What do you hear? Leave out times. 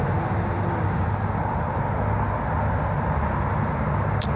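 Steady rumble of road traffic.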